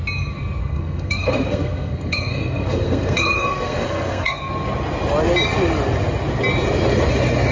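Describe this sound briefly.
Caltrain push-pull commuter train approaching and passing.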